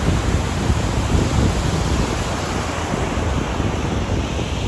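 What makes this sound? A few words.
ocean surf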